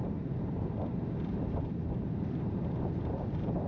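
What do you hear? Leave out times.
Harbour ferry underway: a steady low drone of its engine mixed with the rush of water.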